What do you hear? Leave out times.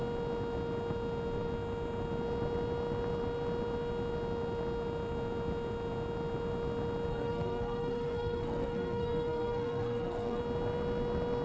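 Electric pusher motor and propeller of an FT Versa Wing flying wing heard from its onboard camera, a steady whine at constant cruise throttle, with wind rushing over the airframe.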